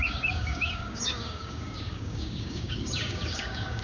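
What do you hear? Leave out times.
Small birds chirping in many short, quick calls over faint outdoor background noise.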